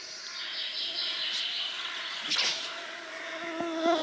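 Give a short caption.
Several birds singing and calling.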